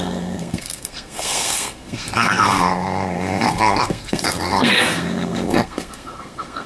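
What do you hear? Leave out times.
A dog growling in low, drawn-out stretches during a play fight with a cat, with a couple of sharp cries that fall steeply in pitch.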